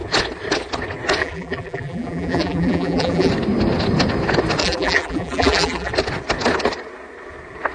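E-bike rolling along a dirt forest trail: tyre noise on the ground with frequent clicks and knocks as the bike and camera mount rattle over bumps and roots. It goes quieter and smoother for a moment about seven seconds in, then picks up again.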